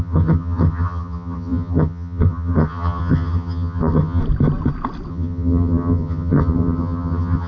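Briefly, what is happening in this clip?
Kayak being paddled: water splashing and dripping off the paddle.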